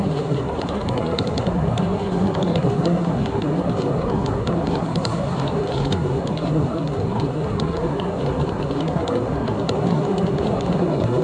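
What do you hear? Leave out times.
Car interior noise while driving.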